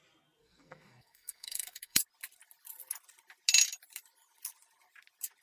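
Eggs being cracked against the rim of a glass mixing bowl: a scatter of sharp taps and shell crackles, the sharpest tap about two seconds in, as the eggs go into the bowl.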